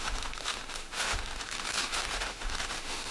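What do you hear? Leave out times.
A plastic bag wrapped around a bamboo sushi rolling mat crinkling and rustling as hands roll and press it, in a continuous run of irregular crackles.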